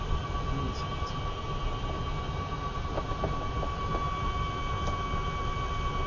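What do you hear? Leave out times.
GEM E4 electric car driving up a hill, heard from inside the open cab: a steady low rumble of tyres and drivetrain with a thin, steady high whine.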